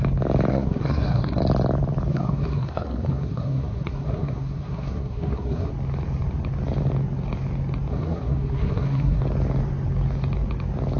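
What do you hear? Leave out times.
Domestic cat purring close to the microphone.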